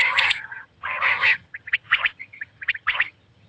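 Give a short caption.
Common quail calling.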